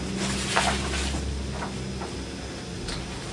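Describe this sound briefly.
Papers being handled: scattered light clicks, taps and rustles, about half a dozen.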